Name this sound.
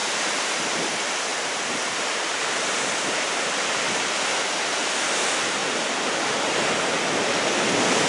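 ocean surf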